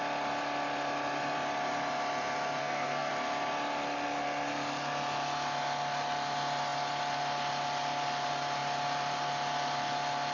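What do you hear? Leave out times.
MerCruiser 140 hp sterndrive boat engine running at a steady speed.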